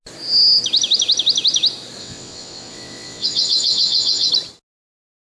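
A songbird singing: a short held whistle, then a run of quick down-and-up sweeping notes, a pause, and a fast trill of about eight notes a second that cuts off abruptly.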